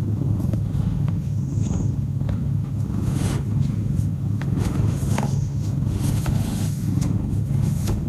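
Domestic tabby cat purring steadily and loudly right at the microphone as its chin is scratched. The purring cuts off suddenly near the end.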